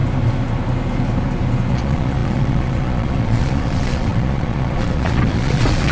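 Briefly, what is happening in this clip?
Semi truck's diesel engine idling steadily, heard from inside the cab as a constant low hum.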